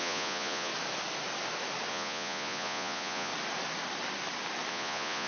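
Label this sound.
floodwater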